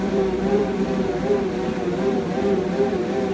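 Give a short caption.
Electric bike spinning on rollers under high pedal assist: a steady whirring hum from the LVBU KF 250 W front hub motor and the tyres on the rollers, its pitch wavering slightly.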